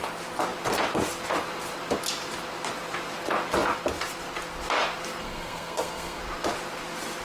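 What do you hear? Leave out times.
Irregular light knocks and taps of dough and a baking tray being handled on a stainless steel worktable.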